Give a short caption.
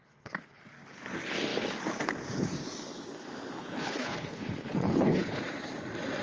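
A snowboard sliding and scraping over packed snow, with wind buffeting the phone's microphone.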